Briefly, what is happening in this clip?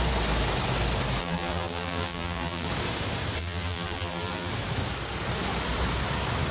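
Slow road traffic: minibus and truck engines idling and crawling, a steady rumble.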